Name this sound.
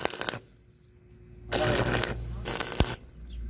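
arc welder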